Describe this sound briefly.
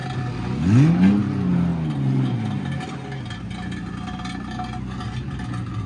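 Car engines running at low speed.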